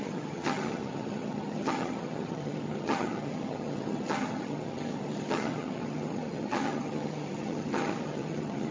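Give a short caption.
Buffet sheet making machine running.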